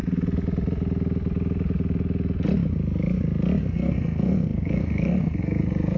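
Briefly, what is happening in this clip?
2005 Suzuki RM-Z250's single-cylinder four-stroke engine, ridden on a dirt track.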